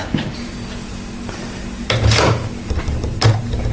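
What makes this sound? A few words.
key file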